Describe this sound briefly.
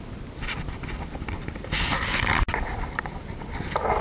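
Scattered handling knocks and scrapes on a plastic kayak.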